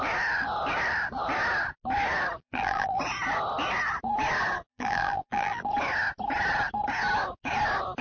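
White-breasted waterhen (ruak-ruak) calls played as a bird-trapping lure: loud, harsh croaking notes repeated about twice a second, cut by a few abrupt short gaps.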